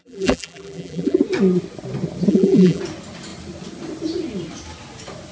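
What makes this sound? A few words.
pigeon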